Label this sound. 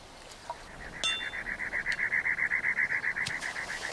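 animal call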